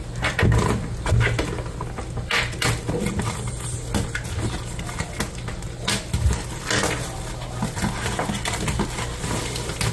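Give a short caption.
Plastic shrink wrap crinkling and tearing as it is picked open with a pen and peeled off an album box, with scattered light clicks and taps from handling.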